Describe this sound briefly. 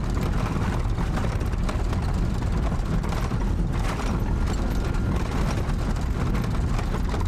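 Camper van driving over a rough, rocky dirt track, heard from inside the cabin: a steady engine and tyre rumble with many small knocks and rattles from the bumps.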